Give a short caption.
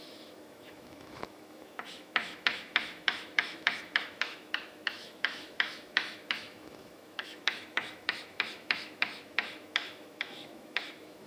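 Chalk on a blackboard.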